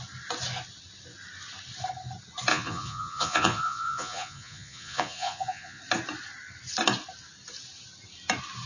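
A slotted spatula stirring sliced mushrooms and onion-tomato masala in a nonstick pan: irregular scrapes and knocks against the pan, over a faint sizzle.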